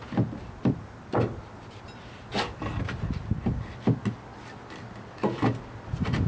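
Irregular knocks, bumps and scrapes as a heavy Airco TIG welder is levered and shifted by hand in the back of a vehicle, about seven or eight separate hits spread over the stretch.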